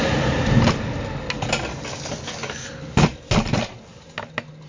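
York gas furnace's fans spinning down after being switched off: a steady hum that fades away over about four seconds. A few knocks and clicks along the way.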